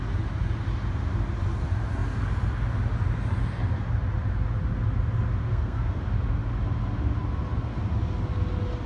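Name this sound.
road traffic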